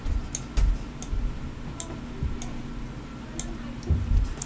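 Computer mouse clicking irregularly as a map is dragged across the screen, with soft low knocks of the mouse moving on the desk.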